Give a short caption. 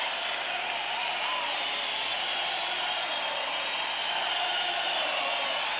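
Large concert crowd cheering and clapping in a steady din between songs.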